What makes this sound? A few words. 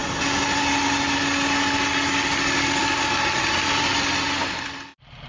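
wood splitter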